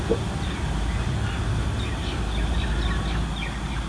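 A steady low rumble, with faint bird chirps scattered through it.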